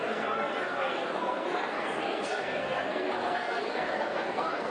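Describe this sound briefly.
Crowd chatter: many people talking at once in a room, a steady babble of overlapping conversation with no single voice coming through clearly.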